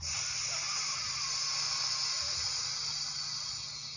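A woman exhaling in one long, steady "sss" hiss through her teeth, the forced exhale of an abdominal-breathing drill that pushes the air out; it tapers slightly toward the end.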